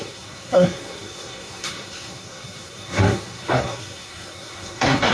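Kitchen handling noises: a few scattered knocks and clunks, the loudest a little past the middle and a short cluster near the end, over a faint steady hum.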